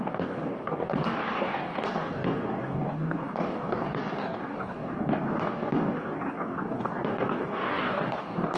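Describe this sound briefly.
Backyard consumer fireworks and firecrackers going off all over a wide area: a dense, irregular barrage of cracks and bangs, some loud and close, many faint and far off.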